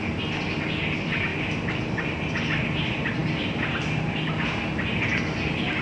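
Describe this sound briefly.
A chorus of small birds chirping continuously, many short overlapping calls.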